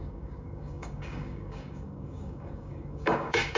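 A metal spoon knocked three times in quick succession against the rim of a Kenwood blender jar, sharp taps about a quarter of a second apart, near the end. A low steady hum sits underneath.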